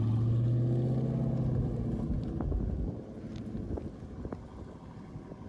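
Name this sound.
car engine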